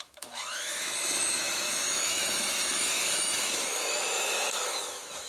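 Electric hand mixer beating shortcake batter: the motor whine rises as it starts about half a second in, runs steady, then cuts off with a click near the end and winds down.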